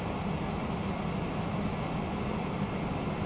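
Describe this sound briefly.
Steady flight-deck noise of a Boeing 767-300ER in the climb after takeoff: rushing airflow and a low, even hum from the engines and cockpit ventilation.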